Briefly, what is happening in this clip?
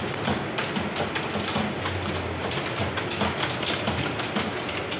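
Many computer keyboards being typed on at once, a dense, continuous clatter of overlapping keystrokes.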